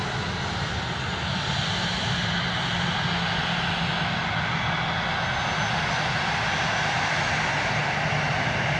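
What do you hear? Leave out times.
Airbus A320 jet engines running at taxi power as the airliner taxis by: a steady rumble and whine.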